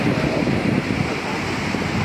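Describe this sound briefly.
Rough sea surf breaking and washing around concrete breakwater tetrapods and a grounded boat's hull, with wind buffeting the microphone.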